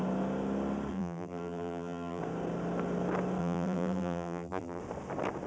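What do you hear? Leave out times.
Plymouth Road Runner's 440 V8 heard from inside the cabin on the road.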